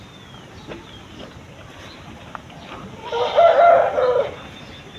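A farm animal's call, one wavering pitched cry lasting about a second, about three seconds in, over a quiet background with a few faint small clicks.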